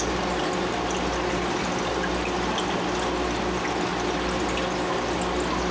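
Hang-on-back aquarium filter's outflow spilling into the tank: a steady trickle of running water with faint small ticks of bubbles.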